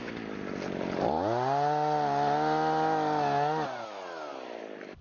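Chainsaw running: it revs up about a second in, is held at high speed for about two seconds, then drops back and stops short about four and a half seconds in.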